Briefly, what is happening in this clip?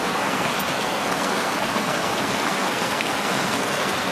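Shallow creek water rushing steadily over rock ledges and small cascades.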